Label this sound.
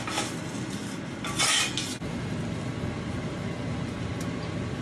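pizza peel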